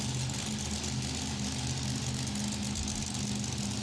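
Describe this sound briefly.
Supercharged mini rod pulling tractor engine idling steadily while the tractor rolls at low speed.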